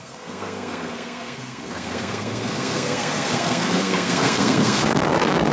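Mazda Miata's four-cylinder engine accelerating hard from a standstill, its pitch climbing, heard from inside the car. About five seconds in, a loud rush of tires throwing water off the soaked pavement takes over.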